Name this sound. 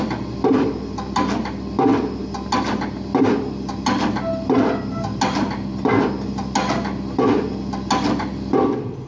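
pile driver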